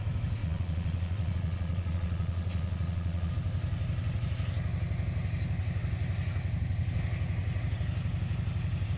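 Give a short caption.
Combine harvester engine running steadily with a deep, even rumble.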